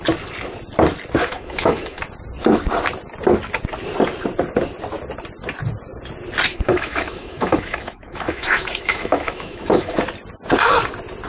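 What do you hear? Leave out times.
Brine being injected into a raw pork loin with a hand-pumped pressure sprayer and needle: scattered clicks and taps.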